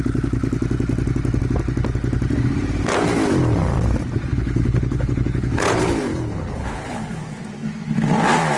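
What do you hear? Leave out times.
Ducati Monster 1200's L-twin engine with Termignoni slip-on exhausts idling, blipped again and again so the revs rise and fall sharply, in two runs of four or five blips each.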